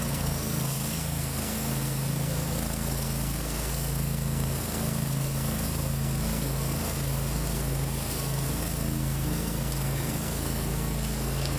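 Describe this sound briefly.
Engine-driven pressure washer running steadily, with water hissing from a rotary flat surface cleaner being pushed over concrete.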